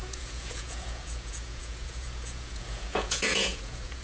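A paintbrush mixing watercolour paint on a palette: soft scratchy brushing, with a brief louder scrubbing stroke about three seconds in, over a steady low hum.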